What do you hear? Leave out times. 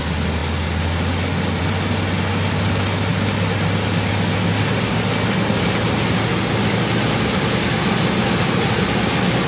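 Case International combine harvester running steadily while harvesting maize.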